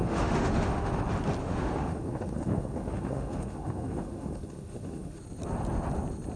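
Wind buffeting the microphone in gusts: a loud, low rumbling rush that eases about four and a half seconds in and swells again.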